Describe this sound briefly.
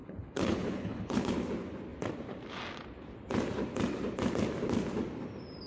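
Fireworks going off in an irregular barrage of sharp bangs and crackles, many coming in quick clusters.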